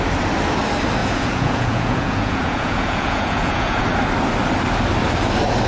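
Street traffic: cars passing with a steady tyre-and-engine hiss and low rumble. One vehicle grows louder near the end.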